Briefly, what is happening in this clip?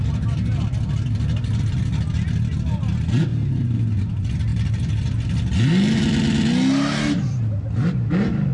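A drag car's engine idling.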